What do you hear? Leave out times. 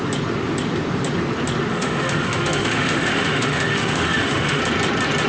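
Juki sewing machine stitching fabric pieces together in a steady, rapid run of needle strokes.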